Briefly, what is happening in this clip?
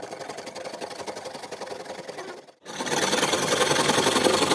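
A boiled potato being grated on a stainless steel box grater: quick rasping scrapes, one after another.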